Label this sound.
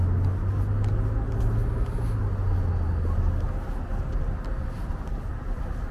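vehicle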